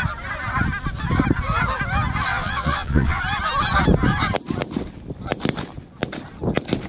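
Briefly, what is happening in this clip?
A flock of Canada geese in flight, many birds honking at once in a dense, overlapping chorus.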